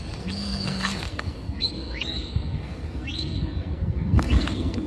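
Handler's shepherd's whistle commands directing a sheepdog working sheep. Faint, high whistles: long held notes and two pairs of short rising notes.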